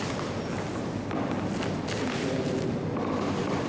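Ballet dancers' feet shuffling and stepping softly on a stage floor as a man lifts his partner onto his shoulder, with a few faint knocks.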